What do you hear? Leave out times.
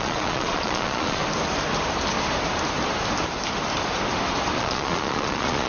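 Steady rain falling: an even hiss with scattered faint drop ticks.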